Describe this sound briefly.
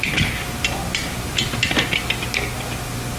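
Irregular light clicks and ticks of a metal bar clamp and pen parts being handled as the pen mechanism is pressed into the wooden barrel. A faint steady hum runs underneath.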